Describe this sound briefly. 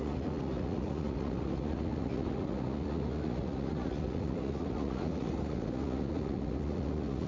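Airbus A320 cabin noise during the climb after take-off: a steady, loud rush of jet engines and airflow, deep and even throughout.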